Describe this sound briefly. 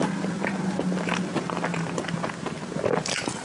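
Close-miked chewing of chocolate Oreo cream cake: irregular wet smacks and clicks of the mouth.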